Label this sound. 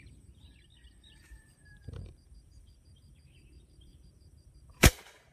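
air rifle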